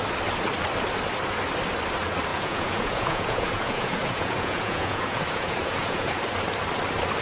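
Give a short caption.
Shallow, fast river rushing over stones: a steady, even rush of water that does not change.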